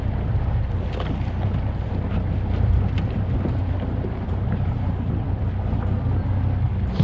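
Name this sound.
outboard motor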